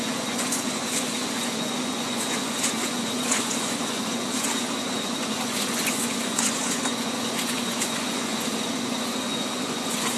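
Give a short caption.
A motor hums steadily, with irregular splashes and slaps of water as live tilapia thrash and are dropped into a tub of water.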